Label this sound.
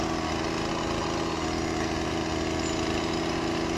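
chainsaw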